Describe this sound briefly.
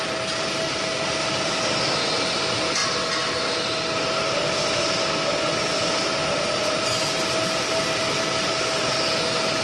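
A milling machine runs while a spiral end mill cuts a flat of a hexagon on a metal fitting held in a lathe chuck on a rotary table. It makes a steady, unbroken machining noise with a constant hum.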